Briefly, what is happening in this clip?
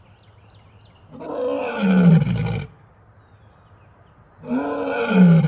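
Male lion roaring in a bout.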